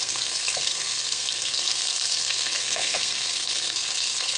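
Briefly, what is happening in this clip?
Breadcrumb-coated shrimp deep-frying in hot oil, a steady sizzle, with a few clinks of a metal slotted spoon against the pan as the shrimp are turned over.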